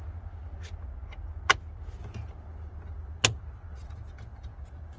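Sharp plastic clicks of wiring-harness connectors being handled and pushed together: two loud clicks about two seconds apart, with lighter ticks between them, over a low steady hum.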